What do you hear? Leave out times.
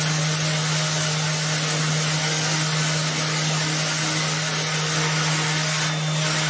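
Electric orbital polisher with a foam buffing pad, buffing a bare metal grille.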